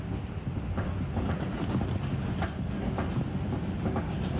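An R142 subway car running at speed, heard from inside: a steady loud rumble of wheels and running gear. Sharp clicks come about every half second as the wheels pass over rail joints.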